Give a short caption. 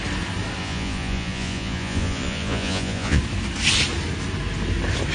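Steady low drone of the electric blower fan that keeps an inflatable bounce house inflated.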